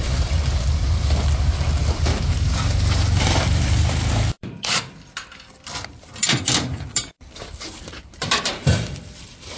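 Wind rumbling on the microphone as a large plastic tarp is pulled off, then, from about four and a half seconds in, a string of short clanks and scrapes as galvanised steel crate rails are unbolted and handled.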